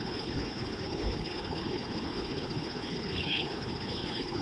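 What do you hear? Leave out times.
Outdoor bush ambience: scattered short bird chirps and calls over a steady high-pitched hum and a constant low rumble, with a few brief low thumps.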